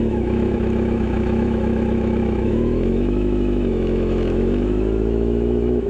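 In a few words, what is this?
motorcycle exhaust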